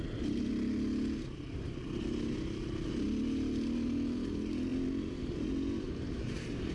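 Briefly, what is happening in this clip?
Dirt bike engine running hard on a trail ride.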